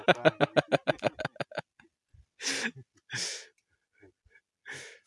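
A man laughing in a quick run of pulses that stops about two seconds in, followed by four short breathy hisses.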